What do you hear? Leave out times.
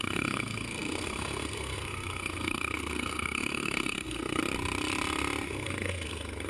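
Vintage motocross motorcycle engine heard from the rider's own bike, revving up and dropping back over and over as the throttle is worked around the dirt track.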